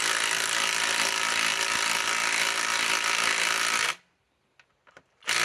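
Cordless compact impact wrench hammering as it drives a lag bolt into a log. It runs for about four seconds, stops for a second or so, then runs again.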